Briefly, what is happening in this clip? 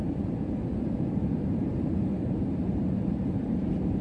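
Steady cabin noise inside an Airbus A320-family airliner in descent: a dense low rumble of engines and airflow heard from a window seat over the wing, with a faint steady hum.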